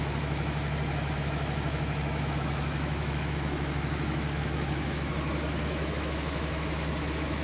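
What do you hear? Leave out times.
Isuzu 6HH1 six-cylinder diesel engine running steadily, driving a screw vacuum pump under test.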